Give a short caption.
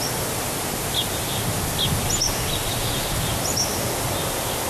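Desert outdoor ambience.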